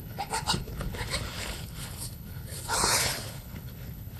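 A few faint, short goat bleats about half a second in, then a brief rustle of straw around three seconds in.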